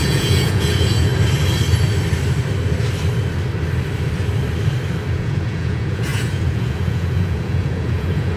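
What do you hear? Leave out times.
Loaded freight train cars rolling steadily past, a low rumble of wheels on rail.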